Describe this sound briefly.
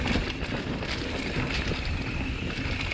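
Mountain bike ridden fast down a dirt singletrack, heard from a camera mounted on the rider: wind buffeting the microphone over a rumble of tyres on dirt, with frequent knocks and rattles from the bike as it hits roots and bumps.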